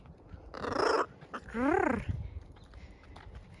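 Blue-and-gold macaw vocalizing: a short, rough, noisy squawk about a second in, then a pitched call that rises and falls in pitch about half a second later.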